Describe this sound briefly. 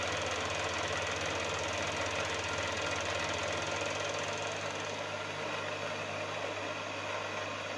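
Milling machine fly cutting the face of a steel block: the spinning fly cutter gives a loud, steady, rhythmic cutting noise.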